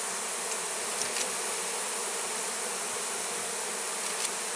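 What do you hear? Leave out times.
A disturbed colony of honeybees buzzing in a steady hum.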